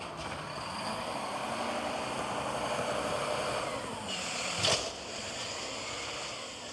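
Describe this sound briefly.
Front-loading garbage truck with a McNeilus body.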